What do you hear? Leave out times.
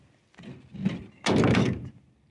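Knocks and thuds on a boat as a largemouth bass is landed and handled.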